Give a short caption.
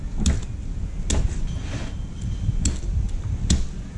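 Hatchet chopping through an alligator gar's hard, armored scales along its back.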